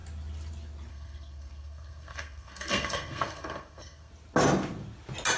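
Water poured from a glass jar into a glass measuring cup, faint at first, followed near the end by two sharp clinks of glassware, about a second apart.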